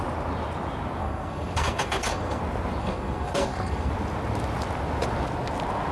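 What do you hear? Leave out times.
Clicks and knocks from a payphone being handled in a glass phone booth, over a steady low hum.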